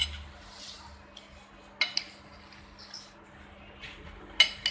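A metal knife clinking and scraping against a porcelain plate as a caramel pudding is cut into pieces: a few short, sharp clinks, two close together about two seconds in and the loudest pair near the end.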